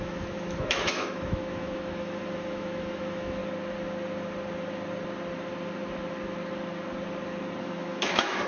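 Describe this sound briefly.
Microwave oven running at several times its rated power, with a steady electrical hum, while a circuit board burns inside with crackling, snapping and hissing.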